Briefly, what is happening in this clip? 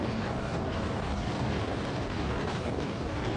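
Formula 4 race car's engine at high revs under racing load.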